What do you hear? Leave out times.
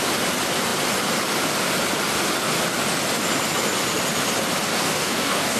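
Steady rush of a fast-flowing forest stream, an even, unbroken sound of running water.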